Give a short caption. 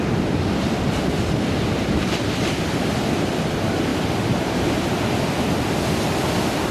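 High surf of 8 to 12 foot waves breaking in a steady, loud rush of whitewater.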